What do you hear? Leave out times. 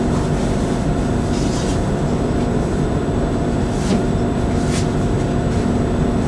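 Steady room hum and hiss with a few faint rustles and soft ticks, as a cloth apron is handled and tied on.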